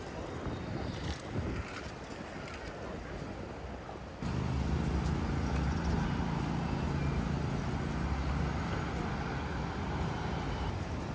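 City street traffic with wind on the microphone; then, after a sudden change about four seconds in, a steady low engine hum from a vehicle.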